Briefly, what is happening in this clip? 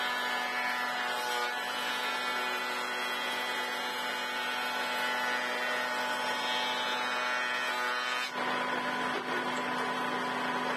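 Elu DAH 176 planer-thicknesser running steadily with a motor whine while boards are fed through and planed, the cutting noise shifting as each board goes in and out.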